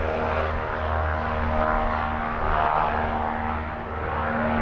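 Cessna O-2A Skymaster flying a low pass, its front and rear propeller-driven piston engines (push-pull layout) running steadily at power with a propeller buzz that swells about three seconds in.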